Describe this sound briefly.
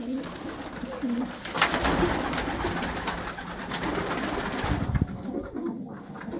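Several domestic pigeons cooing, their low warbling coos overlapping one another without a break.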